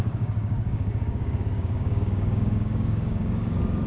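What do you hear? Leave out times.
Golf cart driving along a paved road, its motor running steadily with road and wind noise.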